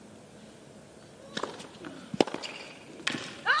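Tennis ball struck with rackets in a short rally on a hushed court: a serve about one and a half seconds in, a sharper, louder hit just under a second later, and one more hit near the three-second mark.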